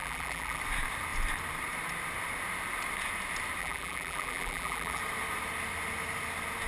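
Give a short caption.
Steady rolling noise and wind on the microphone from a small vehicle moving along paving, with a few short knocks.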